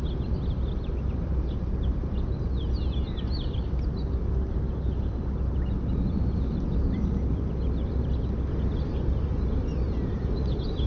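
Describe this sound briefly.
Small birds chirping and twittering in short, quick high calls over a steady low outdoor rumble.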